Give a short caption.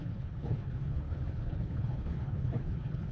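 Busy market ambience: a steady low rumble throughout, with indistinct background voices.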